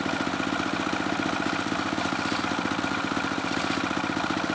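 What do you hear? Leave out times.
Engine-driven homemade circular sawmill running steadily, its blade ripping yellow medang timber into rafters, with a higher, brighter cutting noise that comes and goes as boards are fed through.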